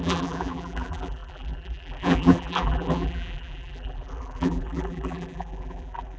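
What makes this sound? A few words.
sacks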